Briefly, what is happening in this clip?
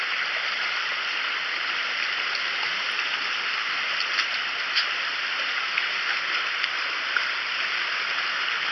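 Creek water running over rocks, a steady even rushing.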